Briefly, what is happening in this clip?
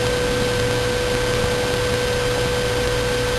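A steady background hum: one unchanging, fairly high tone, low in level.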